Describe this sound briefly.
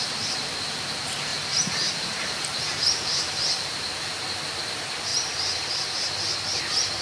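Outdoor forest ambience: a steady high-pitched insect drone, with repeated short runs of quick bird chirps over it.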